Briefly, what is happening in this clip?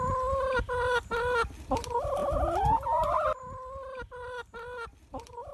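Brown hens clucking and calling close up. Drawn-out calls mix with quick runs of short clucks.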